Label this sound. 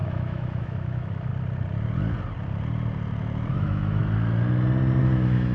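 motorcycle engine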